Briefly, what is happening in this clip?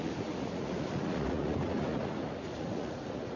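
Wind rushing over a moving camera's microphone during a ride.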